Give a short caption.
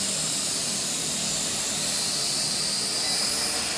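Small RC quadcopter's electric motors and propellers buzzing steadily in flight, with a high whine.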